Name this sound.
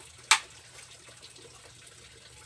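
knife chopping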